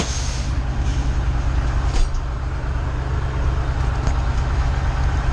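Detroit Diesel 6V92TA two-stroke V6 diesel of a Gillig Phantom bus running steadily, heard from inside the bus. A sharp click sounds just after the start and another about two seconds in.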